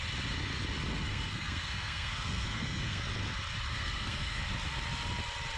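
Zipline ride at speed: wind rushing over the microphone with the trolley's pulleys running along the steel cable, a steady loud rush. A faint thin whine joins in during the second half.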